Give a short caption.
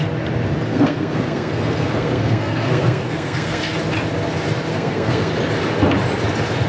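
Scrapyard material handler working its lifting magnet over a trailer: its diesel engine and hydraulics run with a steady drone, with a few sharp clanks of metal along the way.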